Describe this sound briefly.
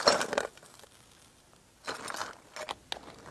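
Metal skimmer, steel pot and lid clinking and scraping as boiled crayfish are scooped out.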